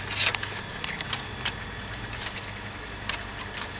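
Irregular light taps and clicks from pigeons moving about inside a bamboo cage, several close together early on and only a few later, over a faint low rumble.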